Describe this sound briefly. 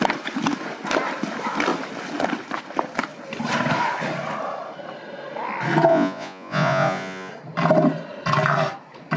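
Two bull elephant seals fighting. First comes a scrappy scuffle of heavy bodies and grunts.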